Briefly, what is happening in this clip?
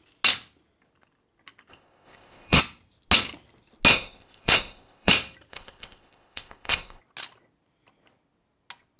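Hammer blows on a hand-held hot chisel of Atlantic 33 (Flutagon) tool steel, cutting into a red-hot steel bar on an anvil.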